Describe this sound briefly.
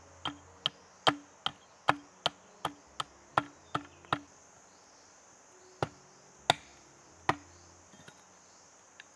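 Small hatchet chopping and shaving a strip of bamboo against a wooden log.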